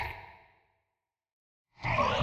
Sound effects > Other
SciFi-Alien Language
That sound from my imagination, made with Vital. If it inspires you, save your project. Enjoy!